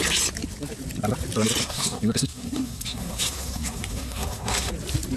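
A man's voice in a few short, indistinct bursts, with scattered small clicks and knocks.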